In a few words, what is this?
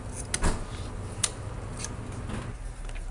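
clicks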